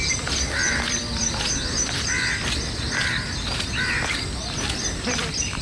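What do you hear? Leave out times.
Several birds calling in the open: quick repeated high chirps and trills with shorter calls between them, over a low steady rumble of outdoor air.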